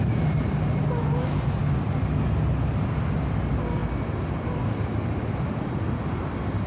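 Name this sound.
bus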